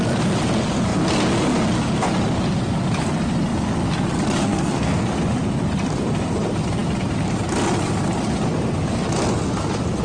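A large group of motorcycles, mostly cruisers and touring bikes, idling together loudly.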